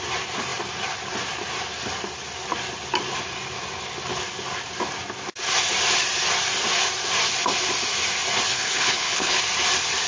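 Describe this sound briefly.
Chopped collard greens and onions sizzling in oil in a non-stick pan while a wooden spatula stirs them.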